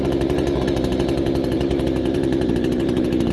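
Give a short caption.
Proyama PCS50 chainsaw, a Zenoah-clone 49.3 cc two-stroke, running steadily at a constant speed.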